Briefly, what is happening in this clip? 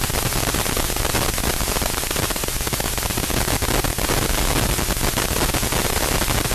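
Jet airliner cabin noise while taxiing: a steady low rumble with a hiss over it, from the turbofan engines and the plane rolling along the taxiway.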